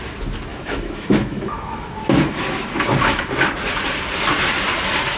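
A cardboard parcel being cut open with scissors and unpacked: a couple of sharp knocks, the loudest about two seconds in, then steady crinkling and rustling of plastic packaging from about three seconds on.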